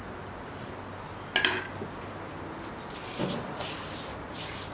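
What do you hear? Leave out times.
A spoon clinking against a dish a few times.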